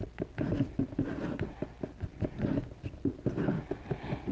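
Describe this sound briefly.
A wooden paint stick stirring thick pigmented epoxy resin in a plastic mixing cup: fast, uneven scraping and knocking strokes against the cup's plastic wall.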